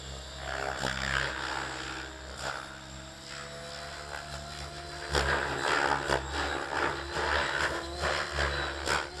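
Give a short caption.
Align T-Rex 700 radio-controlled helicopter flying, its rotor and drivetrain whine rising and falling in pitch again and again as it manoeuvres.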